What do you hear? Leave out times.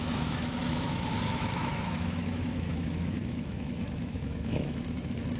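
Hot rod engine running with a steady, deep exhaust note as the car drives slowly forward.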